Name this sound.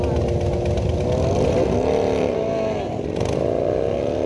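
engine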